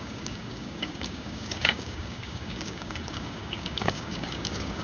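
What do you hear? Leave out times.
Scattered clicks and crunches of boots and a steel tool on gravel ballast, over a steady rustle of light rain.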